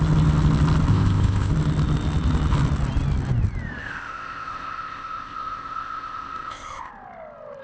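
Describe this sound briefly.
Quadcopter's electric motors and propellers whirring heard from the onboard camera in low flight.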